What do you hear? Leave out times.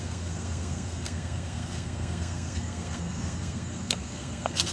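A knife blade carving and scraping down a wooden stick to raise curled shavings for tinder: a few separate scrapes.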